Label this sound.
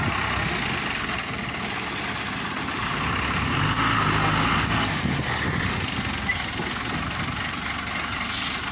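truck engine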